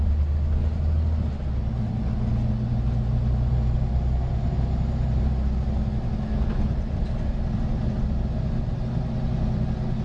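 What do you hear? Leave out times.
Scania N94UB single-deck bus heard from inside the passenger saloon while under way: its rear-mounted diesel engine running steadily over road noise.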